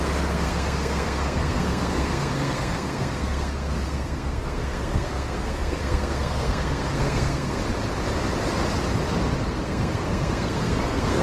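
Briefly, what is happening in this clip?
Sea waves washing against a rocky shore, with wind buffeting the microphone.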